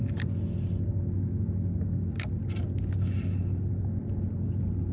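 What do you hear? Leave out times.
Handling noise from a Penn spinning reel and rod worked close to the mic while a snagged line is being worked free: scattered sharp clicks and scrapes over a steady low hum.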